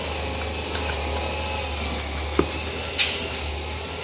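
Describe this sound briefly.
Metal parts of a Bosch diesel injection pump's timer being fitted into the timer housing by hand: three short metal clicks over a steady workshop hum.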